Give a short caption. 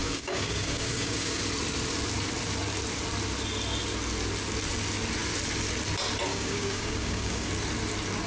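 Chicken leg pieces frying in masala in a stainless steel pan, sizzling steadily while a perforated steel spoon stirs them, with a few sharp clinks of the spoon against the pan.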